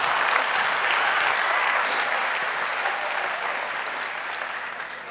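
A large hall audience applauding, the clapping slowly fading away over several seconds.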